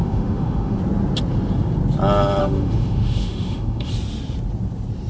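Road noise inside a moving car: a steady low rumble from tyres and engine. About two seconds in, a short hummed voice sound is heard.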